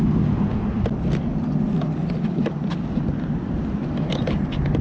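Steady low outdoor rumble with a handful of sharp, separate clicks and taps scattered through it.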